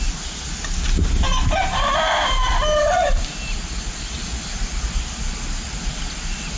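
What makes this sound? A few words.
rooster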